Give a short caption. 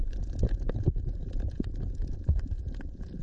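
Underwater sound picked up by a camera on a shallow coral reef: a dense crackle of short scattered clicks over a low water rumble.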